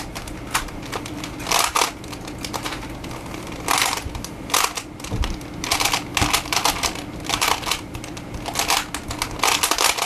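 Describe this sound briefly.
Plastic 3x3 Rubik's cube being turned fast during a timed speedsolve: its layers click and clack in quick, irregular runs with short pauses between them.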